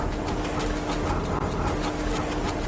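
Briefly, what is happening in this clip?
Grinding machinery of a wind-driven post mill running, the millstones and the sieve machine below them at work on grain.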